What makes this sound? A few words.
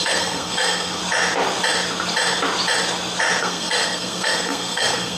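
metronome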